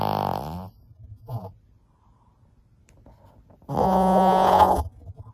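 A 14-year-old Shih Tzu snoring loudly in deep sleep: a long snore dies away about half a second in, a brief sound follows, and another loud snore comes about three and a half seconds in, lasting about a second.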